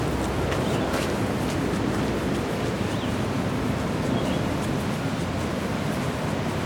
Walking around Nimrod Dam. I walk from the parking lot to the center of the dam and peer over the outflow side. Then I walk over to the inflow side of the dam and finally I walk off of the dam and sit on a bench on the outflow side of the dam. A C-130 makes a low pass early in the recording.